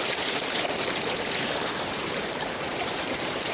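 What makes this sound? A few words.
water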